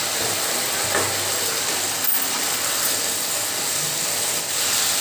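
Cut green beans sizzling in oil in a nonstick kadai while a wooden spatula stirs them. The sizzle is a steady hiss, broken by a couple of sharper knocks, about a second in and just after two seconds.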